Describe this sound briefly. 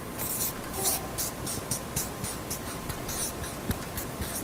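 Felt-tip marker writing on a paper flip chart: faint, short strokes with brief pauses between them as a word is written out.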